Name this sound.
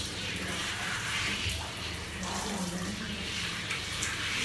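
shower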